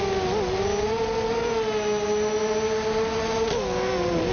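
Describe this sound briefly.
Blackout 330 FPV quadcopter's electric motors and propellers whining steadily, the pitch gliding up and down as the throttle changes, with wind rushing over the onboard microphone.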